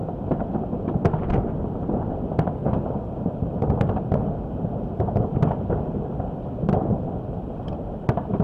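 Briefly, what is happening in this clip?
A fireworks display going off without a break: many booms and bangs following close on one another and merging into a continuous rumble, with wind blowing across the microphone.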